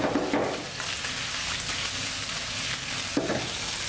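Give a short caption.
Duck breast slices sizzling in hot oil in a wok with chopped garlic and ginger, stirred about with a utensil.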